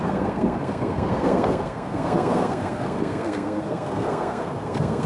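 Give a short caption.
Wind buffeting the microphone and choppy sea water washing against a small open boat's hull: a steady rush with a few faint knocks.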